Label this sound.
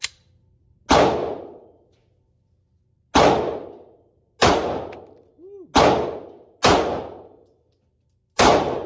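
pistol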